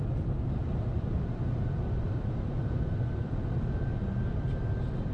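Steady low in-flight noise on the flight deck of a Boeing 747-400 freighter on approach, a constant rush of airflow and engines. A faint, thin steady tone comes in about two seconds in.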